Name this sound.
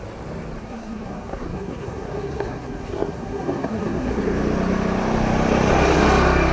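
motor scooter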